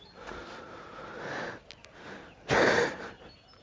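A single short, loud snort-like exhale close to the microphone, a little under three seconds in, over faint outdoor background.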